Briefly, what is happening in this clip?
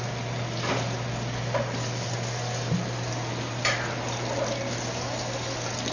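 Food frying in a pot on a gas stove with a steady sizzle, while a kitchen tap runs over fruit being rinsed at the sink. A few sharp knocks of utensils come through.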